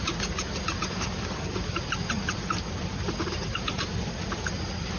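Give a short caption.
Quick clusters of short clicks and rustles as a baby macaque scrambles with, chews and handles a striped cloth. A faint steady high tone runs underneath.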